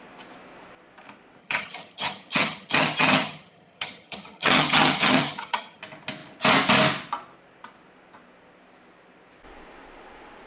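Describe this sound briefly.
Milwaukee cordless drill running in short bursts, boring a quarter-inch bolt hole through the Jeep's body tub.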